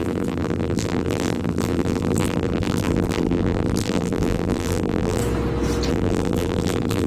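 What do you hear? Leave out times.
Eating by hand: fingers mixing rice and vegetables on a steel plate, and chewing with many short wet mouth clicks and smacks, over a steady hum.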